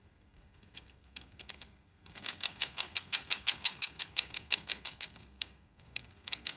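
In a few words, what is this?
clockwork toy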